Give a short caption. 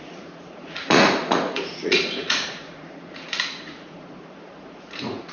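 Metal hand tools clinking and clanking as they are picked up, set down and worked against an engine: a dozen or so irregular sharp clanks.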